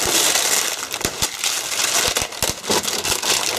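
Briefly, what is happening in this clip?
Clear plastic packaging crinkling and rustling as hands handle it while unpacking rifle parts from a box with polystyrene foam inserts, with many small clicks and knocks of parts and packing.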